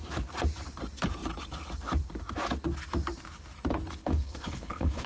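Hard plastic cup holder insert being worked into a Jeep TJ center console: a string of irregular clicks and knocks of plastic on plastic, over a low rumble.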